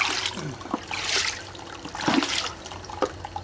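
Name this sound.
water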